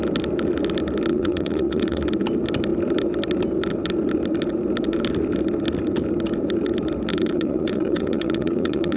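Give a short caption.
Road bike rolling uphill on rough asphalt, picked up by a bike-mounted camera. The tyres on the coarse surface give a steady, even rumble, with a fine, continuous rattle running through it.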